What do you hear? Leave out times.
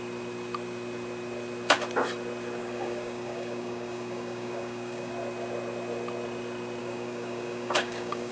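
Steady, faint mains hum under a few short metallic clicks and scrapes as the slider band of a wirewound power resistor and a multimeter probe are handled.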